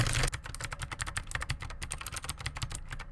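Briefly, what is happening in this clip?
Typing test on a Marvo BigBang S1 (KG934) tenkeyless mechanical keyboard.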